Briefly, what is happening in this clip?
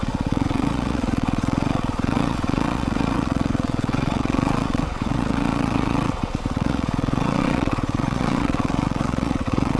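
Single-cylinder four-stroke engine of a 2024 Yamaha YZ250FX dirt bike running under load as it is ridden over soft, uneven ground, the note dipping briefly several times as the throttle is chopped and reopened.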